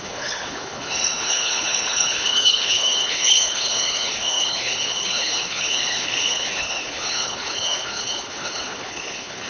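Birds chirping: a fast run of short, high chirps that swells about a second in and thins out toward the end, over a faint steady hiss.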